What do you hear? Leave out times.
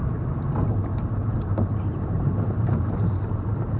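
A 150 hp outboard motor idling steadily, with a few light clinks of anchor chain being hauled in by hand over the bow.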